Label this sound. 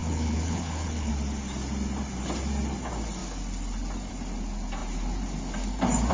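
wheel loader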